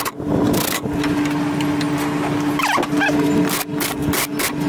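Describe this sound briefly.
Wooden framing lumber being handled: boards knocking and scraping against studs.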